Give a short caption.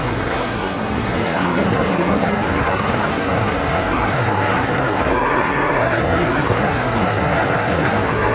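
Twin-jet wide-body airliner's engines at takeoff thrust.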